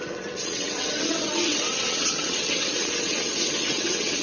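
Curd-based fish curry boiling in an iron kadai: a steady bubbling hiss that grows louder and brighter about half a second in.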